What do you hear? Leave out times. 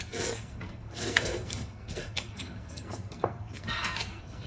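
Two people slurping noodles from bowls of broth and chewing, with chopsticks clicking against porcelain bowls.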